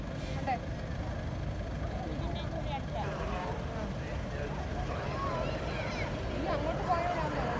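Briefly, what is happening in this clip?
Jet aircraft of an air display flying over, a steady rushing engine noise with a low rumble, with spectators' voices around.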